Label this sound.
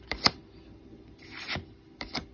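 trading cards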